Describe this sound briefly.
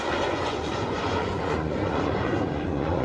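F-16 Fighting Falcon jet engine noise from a low flypast, a loud steady rush that slowly grows louder.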